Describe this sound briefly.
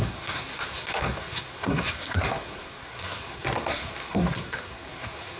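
Footsteps of Nike Zoom Fly running shoes on a hardwood floor: a dozen or so soft, irregular thuds as the wearer steps in place and shifts his feet.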